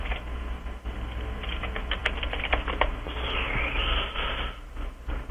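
Computer keyboard typing: two short runs of key clicks, over a low steady hum.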